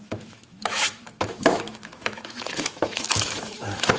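Plastic shrink-wrap crinkling and tearing in irregular crackly bursts as a sealed box of trading cards is unwrapped.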